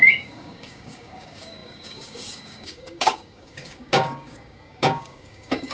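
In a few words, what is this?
whistle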